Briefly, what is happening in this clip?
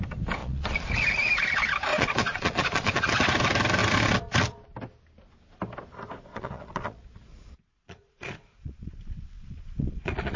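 Cordless impact driver hammering a screw into black corrugated plastic culvert pipe.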